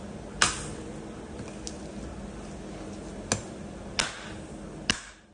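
Meat cleaver chopping through bone-in meat on a wooden chopping block: five sharp, irregularly spaced chops, each ending in a brief ring.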